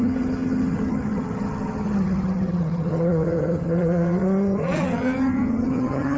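Suzuki GSX-R sport bike's inline-four engine under way, its note sinking slowly as it eases off, then a quick rev blip about four and a half seconds in before the pitch climbs again under acceleration. Heavy wind rush on the microphone runs underneath.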